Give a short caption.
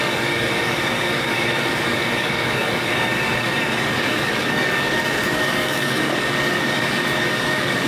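iRobot Roomba i6+ robot vacuum running across carpet: the steady hum of its suction motor and brush roll, with a constant high tone over it.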